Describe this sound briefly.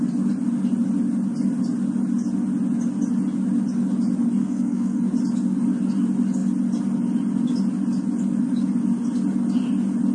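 A steady, unchanging low hum, with no rise and fall of breathing or snoring in it.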